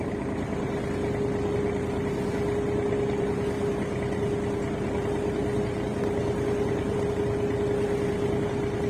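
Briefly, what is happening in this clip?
Engine of a river launch running steadily under way: a constant drone with a steady hum that does not change in pitch or level.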